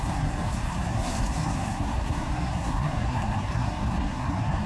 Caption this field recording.
places small mics on dried bushes. rain is starting and a dam not so far...